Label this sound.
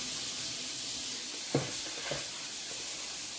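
water tap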